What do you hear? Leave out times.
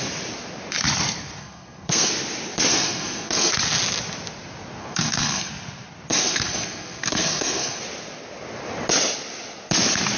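Fireworks display: aerial shells launching and bursting in quick succession, a steady run of sharp bangs, some coming close together.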